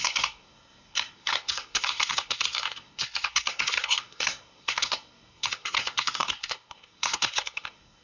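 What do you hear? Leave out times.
Mechanical keyboard typing in quick runs of keystrokes, broken by short pauses between runs.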